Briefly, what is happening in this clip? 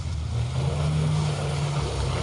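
Engine of an off-road 4x4 running as it drives along a muddy competition track.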